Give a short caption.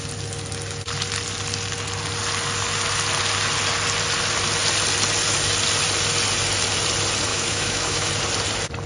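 Food frying in butter in a pan on a gas stove, with a spatula stirring.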